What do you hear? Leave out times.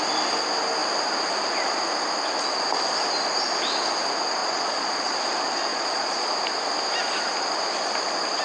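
Steady insect chorus of several even, high-pitched tones over a continuous wash of background noise.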